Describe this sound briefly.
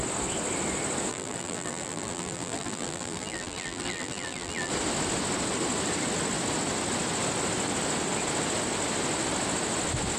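Steady high-pitched drone of insects in the roadside scrub.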